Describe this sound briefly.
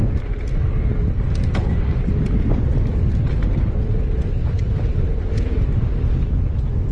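Mountain bike riding fast over dirt singletrack: heavy wind rumble on the action camera's microphone, with a wavering hum, tyre noise and scattered clicks and rattles from the bike over rocks and ruts.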